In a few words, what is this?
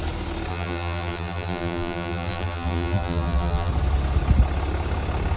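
car engine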